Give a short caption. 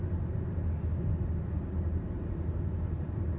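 Road and engine noise heard from inside a car driving at highway speed: a steady low rumble and hum.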